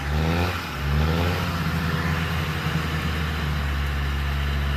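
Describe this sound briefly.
Land Rover Discovery TD5's five-cylinder turbodiesel engine running steadily.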